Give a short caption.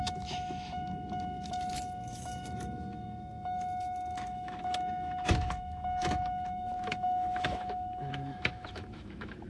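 Car's warning chime.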